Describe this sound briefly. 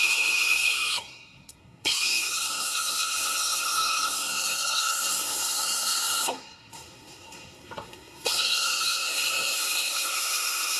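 Air drill spinning a stud cleaner over the wheel studs of a semi truck's front hub, scouring the rust off the threads.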